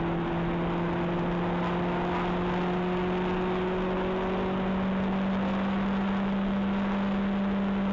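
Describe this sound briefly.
Acura RSX Type-S's K20A2 2.0-litre four-cylinder engine under hard acceleration, heard loud from inside the cabin.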